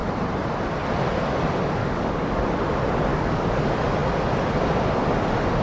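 Ocean waves washing ashore in a steady rushing surf, swelling a little near the end.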